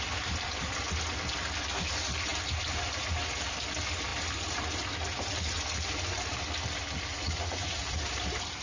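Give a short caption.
Masala-coated fish pieces deep-frying in hot oil in a small steel kadai: a steady sizzle that comes up as the first piece goes into the oil and keeps going.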